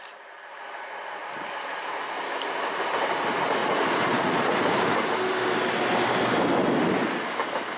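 Passenger multiple unit passing on the rails at line speed: its running noise builds as it approaches, peaks about four to five seconds in as it goes by, then fades as it draws away.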